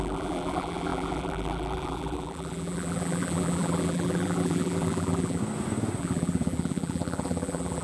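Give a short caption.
Diesel engines of loaded Mitsubishi Canter dump trucks pulling uphill, their engine note rising and falling, with motorcycles passing. A thin, steady high-pitched tone runs through most of the stretch.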